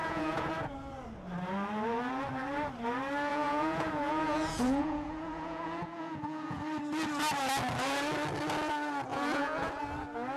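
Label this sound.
race truck engine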